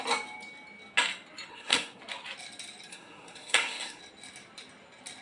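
Metal pressure-cooker lid and parts knocking and clinking as they are picked up and handled: a few separate sharp knocks, one leaving a short ringing tone.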